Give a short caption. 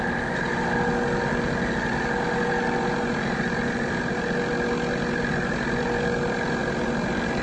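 1941 Bridgeport J-head milling machine running.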